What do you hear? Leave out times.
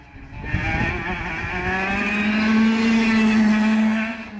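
Go-kart engines revving up and down around a track, the pitch repeatedly rising and falling. Three loud surges stand out, each falling away again.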